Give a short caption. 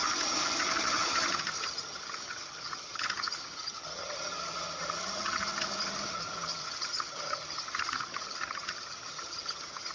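Polaris RZR 900 side-by-side's engine pulling on a rough off-road trail, with the body and panels rattling over the ground.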